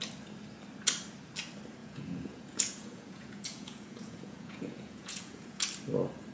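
Close-up chewing and lip-smacking while eating a slice of bread with spread: irregular short wet mouth clicks, a few a second, with a brief low hum from the mouth near the end.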